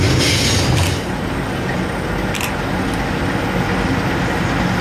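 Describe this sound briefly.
A container freight train hauled by Pacific National NR class diesel-electric locomotives (GE Cv40-9i) rolling past, with a steady rumble and occasional sharp wheel clicks on the rail.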